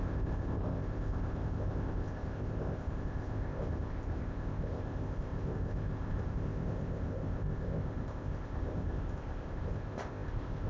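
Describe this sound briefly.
JR Central 117 series electric train running along the line, heard from the driver's cab: a steady rumble of wheels on rail, a faint steady whine, and occasional light clicks.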